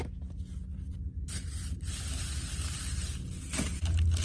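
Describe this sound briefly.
Rummaging in a minivan's cargo area: scattered knocks, clicks and scrapes as a plastic storage tote is pulled out and its lid lifted off, with plastic bags and food wrappers rustling.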